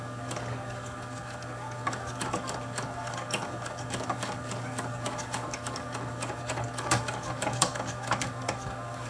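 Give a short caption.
Small clicks, taps and rattles of hands working inside a cassette deck's tape transport: a screw being driven back in and the new drive belt and capstan flywheel being turned by hand. The clicks are irregular.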